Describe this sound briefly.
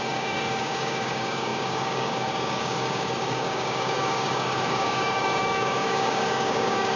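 International 1480 axial-flow combine harvesting soybeans: its diesel engine and threshing machinery running steadily, a hum with several whining tones. It grows louder as the combine draws nearer.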